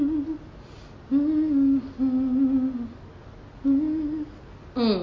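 A woman humming with closed lips: four short, fairly level low notes with pauses between, then one quick downward-sliding hum about four and a half seconds in.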